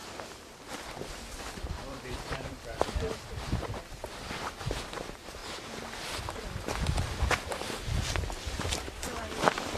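Footsteps crunching and scuffing on dry, stony dirt in an uneven walking pace, with a sharper scuff about three seconds in and another near the end.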